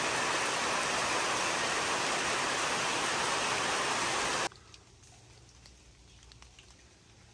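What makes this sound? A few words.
rain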